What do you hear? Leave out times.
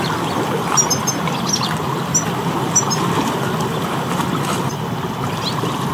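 A flock of European goldfinches twittering, with short high chirps scattered throughout over a steady rushing background noise.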